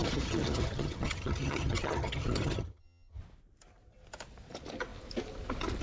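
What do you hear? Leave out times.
Mountain bike riding down a rough dirt trail: tyres rumbling over dirt, roots and stones, with frequent knocks and rattles from the bike.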